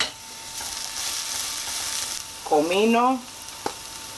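Chopped green pepper, onion and garlic sizzling in oil in a stainless steel pan as a wooden spoon stirs them, a steady high hiss, with a couple of sharp knocks.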